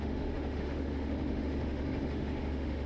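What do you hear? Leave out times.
Heavy diesel truck engine running with a deep, steady drone.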